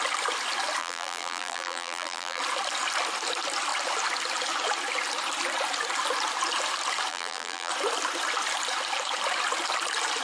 Water stream flowing in a river. Nature sounds recorded in the Scottish Borders.
Please put in the description.
Audio
Calm Stream In Forest by Sonny Fascia
babbling, stream, river, trickle, flow, relaxing, forest, creek, gurgle, ambient